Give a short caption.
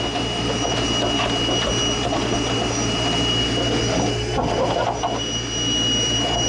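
A machine running steadily with a low hum and a thin high whine, with irregular clinks and rustling of tools and hose being handled.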